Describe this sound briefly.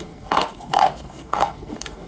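A block of Vasilpolye chalk coated in wet chalk paste being bitten and chewed.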